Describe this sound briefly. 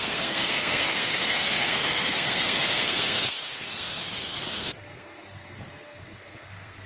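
Wire metal spray gun spraying aluminium bronze onto a hydraulic pump part.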